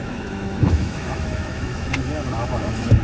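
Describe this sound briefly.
A steady low rumble of engine and road noise inside a Honda car's cabin as it is driven.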